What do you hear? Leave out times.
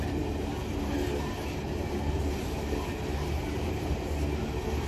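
Empty iron-ore gondola wagons rolling past on steel wheels: a steady rumble with a few sharp clicks from the rail joints and some wheel squeal.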